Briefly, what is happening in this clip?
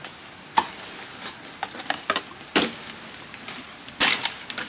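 Dry leaves, twigs and fern fronds rustling and crackling in irregular bursts as a person scrambles up a steep slope through dense undergrowth.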